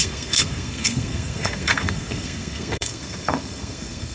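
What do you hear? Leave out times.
Irregular light clicks and knocks from handiwork.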